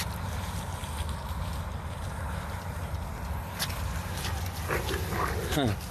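A few short dog barks in the last second over a low, steady rumble; the last and loudest bark falls sharply in pitch.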